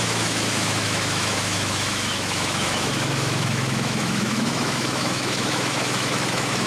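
Steady rushing, water-like noise with a low, steady motor hum underneath.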